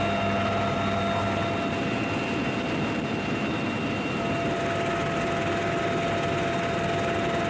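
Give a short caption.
UH-1Y Venom helicopter in flight, heard from inside the cabin: a steady high whine of the turbines and transmission over a constant rushing noise.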